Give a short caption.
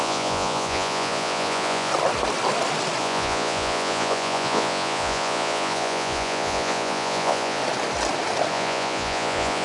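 Shallow rocky stream babbling steadily, with a few short clicks and taps now and then.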